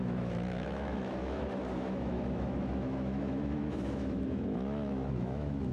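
Side-by-side UTV race engine running hard at high throttle, its pitch rising and dipping several times in the last couple of seconds as the throttle comes on and off.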